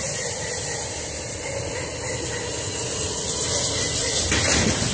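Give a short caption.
2004 Suzuki Forenza driving slowly closer while towing a small utility trailer; its low engine-and-tyre rumble grows steadily louder.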